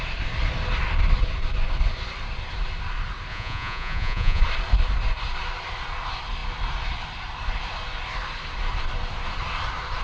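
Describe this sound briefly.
Jet airliner's engines running: a steady whine over a deep rumble that swells and fades.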